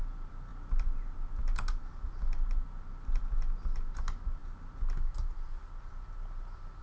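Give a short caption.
Computer keyboard keystrokes and mouse clicks, irregular and scattered, over a steady low electrical hum.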